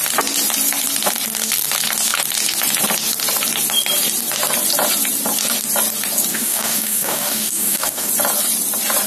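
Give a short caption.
Hot oil sizzling and crackling in a nonstick frying pan as fresh curry leaves fry with a tempering of dals, mustard seeds, cumin and dried red chillies, stirred with a silicone spatula.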